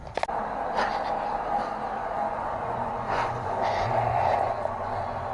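A sharp click, then a water pump running steadily with a low hum and a rushing noise as it pumps water out of a concrete well.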